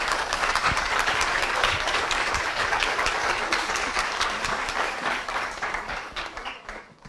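Audience applauding after a talk, the clapping tapering off and dying away about six and a half seconds in.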